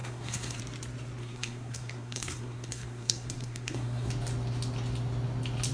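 Plastic MRE ration packaging crinkling and crackling in irregular sharp bursts as it is handled and pulled open. A steady low hum runs underneath and grows louder for a couple of seconds past the middle.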